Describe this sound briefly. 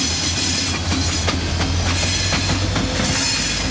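A lash-up of diesel-electric freight locomotives approaching and passing close by, their engines making a loud steady low drone. In the later part the clatter of wheels over the rails joins in as the units go past.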